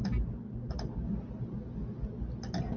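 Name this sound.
computer keyboard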